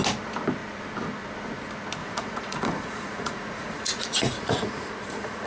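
Steel F-style bar clamps clacking and clinking as they are handled and set onto a glue-up: scattered sharp knocks, a quick cluster about four seconds in and a loud clack near the end.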